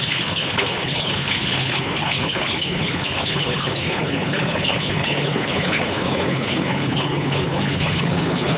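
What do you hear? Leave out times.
Scattered metallic clinks and knocks as the jaws of a metal lathe's three-jaw chuck are adjusted by hand.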